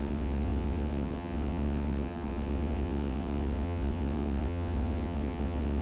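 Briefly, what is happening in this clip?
Steady low hum with one constant tone and a faint even hiss, unchanging throughout; the slow pour of melted soap into the silicone mold makes no distinct sound.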